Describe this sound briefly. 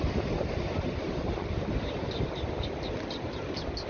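Wind buffeting the microphone over the steady wash of surf breaking on a sandy beach.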